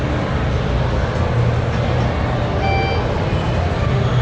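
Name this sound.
elevator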